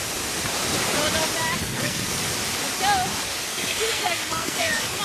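A steady rushing noise with distant voices calling out in short snatches now and then, none of them close or clear enough to make out words.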